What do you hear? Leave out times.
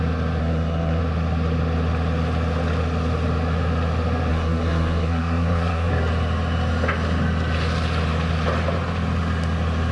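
Komatsu PC200 long-arm excavator's diesel engine running steadily while it works.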